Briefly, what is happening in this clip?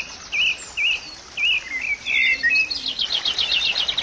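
Birds chirping and singing in many short calls.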